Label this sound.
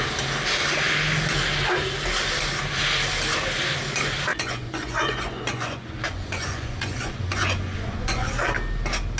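frying masala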